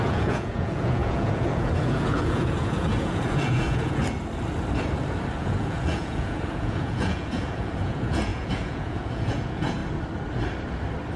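Peak Tram, Hong Kong's cable-hauled funicular car, rolling past close by and on up the track: a steady rumble of its wheels on the rails with a click about once a second.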